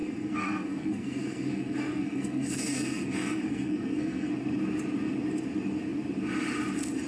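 Steady low rumbling drone from a film soundtrack, with a few faint, brief hissy noises over it.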